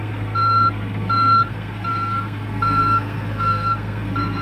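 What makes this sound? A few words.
excavator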